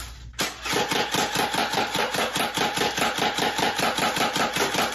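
GameFace Battlemaster electric AK-47 airsoft rifle firing semi-auto: a single shot about half a second in, then rapid trigger-pulled shots at about six a second. The BBs strike a cardboard box target.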